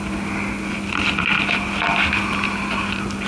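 Knife cutting into a small redfin perch on a plastic cutting board: a few short taps and scrapes in two clusters, over a steady low hum.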